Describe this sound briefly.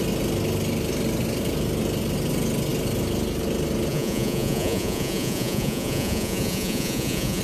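Motorized outrigger boat's engine running steadily, a constant drone with an unchanging pitch.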